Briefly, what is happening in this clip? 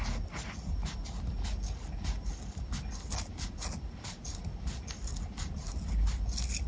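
Scissors snipping through the loose ends of 4 mm nylon paracord, trimming them to length: a run of faint, irregular snips.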